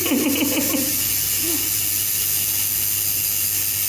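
Coil tattoo machine buzzing steadily as it works ink into skin on an arm. A short burst of laughter comes about half a second in.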